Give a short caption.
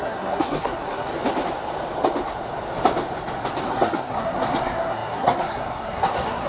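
Passenger train running along the track, heard from inside the carriage: a steady rumble of wheels on rail with frequent sharp clicks over rail joints and a faint steady whine.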